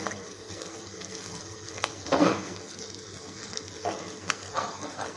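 Corn kernels frying in oil in a pan with a steady low sizzle, a spatula stirring them and knocking against the pan a few times. A brief louder sound comes about halfway through.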